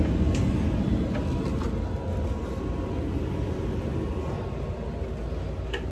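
Home central heating unit running after being switched on: a steady low rumble, a little loud.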